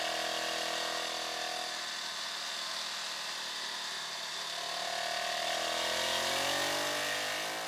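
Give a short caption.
Onboard sound of a sport motorcycle at speed on a race track: the engine's pitch climbing and dropping with throttle and gear changes under heavy wind rush.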